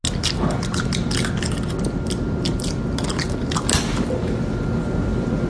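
Half a second of silence, then a run of short wet mouth clicks and lip smacks close to the microphone as the lips open and close like a fish's mouth, with one sharper click about three and a half seconds in. A faint steady high tone sits underneath.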